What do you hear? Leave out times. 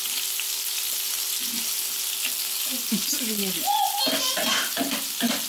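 Ground-meat burger patties sizzling steadily in hot oil in a frying pan.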